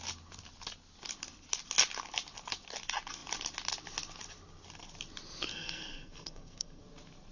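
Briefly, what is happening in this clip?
Foil wrapper of a Magic: The Gathering box-topper pack being torn open and crinkled by hand.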